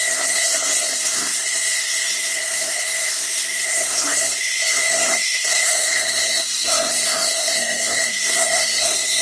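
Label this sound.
angle grinder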